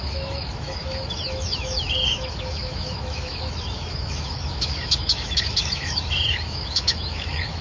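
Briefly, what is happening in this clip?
Birds chirping and calling.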